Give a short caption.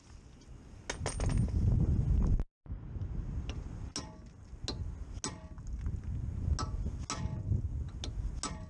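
Hand ratchet clicking as it turns the driveshaft hub nut on a Mini's front hub, each click sharp with a short metallic ring.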